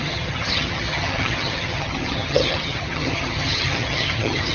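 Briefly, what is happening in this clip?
Forest stream flowing fast over rocks: a steady rush of running water.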